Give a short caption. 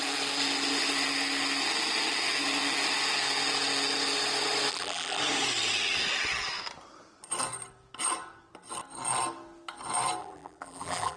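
Angle grinder with a grinding stone running against the inside edge of a steel pipe end, grinding the bore out to thin the wall.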